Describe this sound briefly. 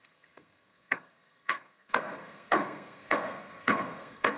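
Hammer striking wooden roof battens to knock them off the rafters.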